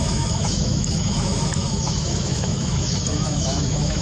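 Outdoor ambience dominated by a steady, high insect drone, with a low rumble underneath.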